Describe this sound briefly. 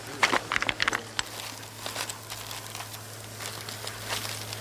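Aluminium foil crinkling and rustling as foil-wrapped fish parcels are handled onto a metal grill grate over a campfire.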